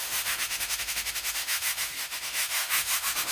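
A damp sponge scrubbed fast back and forth over a rubbery, textured anti-fatigue kitchen mat, several strokes a second, to clean off a coffee stain.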